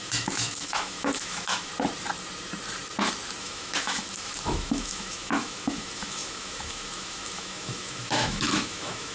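Wooden spatula scraping and tapping against a plastic bowl as sticky mashed sweet potato is scooped out into a glass bowl, in short irregular knocks and scrapes. A louder, longer scrape comes near the end.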